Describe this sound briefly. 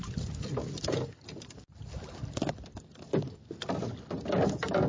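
Water slapping and sloshing against a small outrigger boat's hull, with scattered sharp knocks and clatter on the boat.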